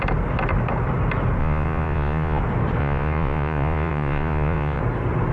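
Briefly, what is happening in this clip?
Steady low engine rumble from a harbour tug and a container ship passing close.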